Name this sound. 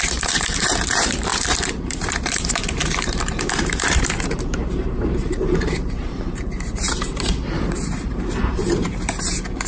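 card pack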